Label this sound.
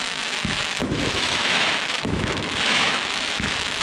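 fireworks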